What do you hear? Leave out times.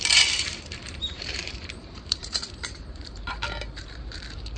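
Cats crunching dry kibble and nosing it around in glass bowls, with small clinks of food and teeth against the glass.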